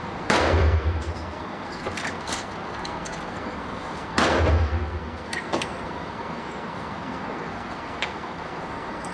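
Two suppressed 9mm shots from a Century Arms Draco 9S pistol, about four seconds apart, each a sharp crack with a brief low boom after it. A few much fainter sharp ticks fall in between, over a steady background noise.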